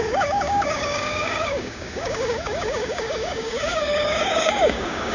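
SSS 2960 3000kV brushless motor of an electric RC speedboat whining out on the water, its pitch rising and falling as the throttle is worked, with a quick wavering run about two seconds in.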